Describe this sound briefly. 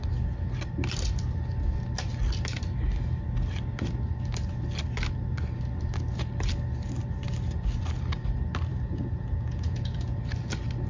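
Stack of baseball trading cards being flipped through by hand, one card at a time: irregular light clicks and slides of card against card, with soft taps as cards drop onto the pile.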